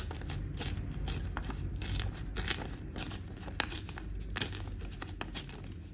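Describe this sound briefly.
Plain white paper being torn by hand in many short, irregular rips, with light crinkling as the fingers work the sheet, as its machine-cut edges are torn away.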